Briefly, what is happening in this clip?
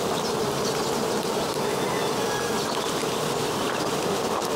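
Honey bees at an open hive buzzing as a faint, steady hum, with a few light ticks scattered through it.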